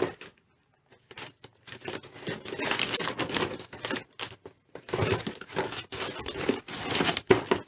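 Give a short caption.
Brown paper courier bag being cut open with scissors and torn, the paper crinkling as it is handled.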